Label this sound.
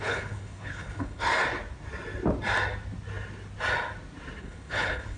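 breathing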